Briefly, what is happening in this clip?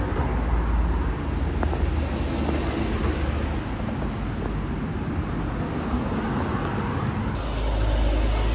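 Road traffic on a town street: cars and a van driving past, a steady wash of engine and tyre noise, with two short spells of heavier low rumble.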